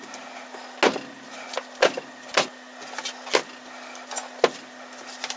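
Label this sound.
books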